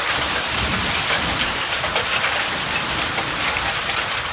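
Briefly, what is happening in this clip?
Steady rain falling, with scattered sharper drop hits.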